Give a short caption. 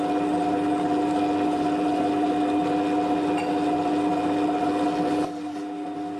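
Countertop stone wet grinder (Meenakshi and Meenakshi MM10) running, its motor-driven drum turning against the stone rollers as it grinds coconut chutney with water: a steady hum with two held tones.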